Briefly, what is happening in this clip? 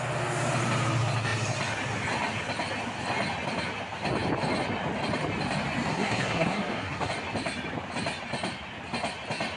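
Indian Railways WDG-4 diesel locomotive passing at speed.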